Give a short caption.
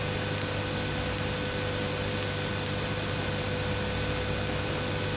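Steady electrical hum with a faint high tone and even hiss, unchanging throughout, with no distinct splashes or knocks.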